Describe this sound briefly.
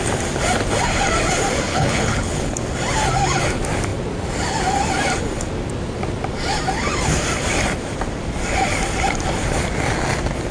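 Scratchy, zipper-like rustling that swells and fades, with a few faint clicks.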